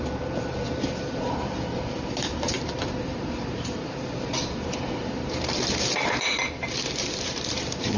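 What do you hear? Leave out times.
A metal fork clinking and scraping against a bowl of salad, with a few sharp clicks. A plastic bread bag rustles and crinkles in two spells.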